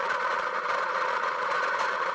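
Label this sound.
engine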